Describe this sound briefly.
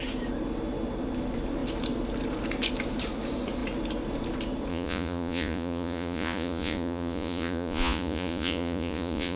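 Eating a meal of spicy noodles and steak: wet chewing and mouth clicks, with cutlery clinking against a plate, many short sharp clicks scattered throughout.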